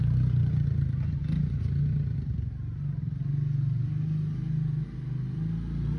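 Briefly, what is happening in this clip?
Honda Big Red 250 ATC three-wheeler's single-cylinder four-stroke engine running while it is ridden, its level rising and falling with the throttle.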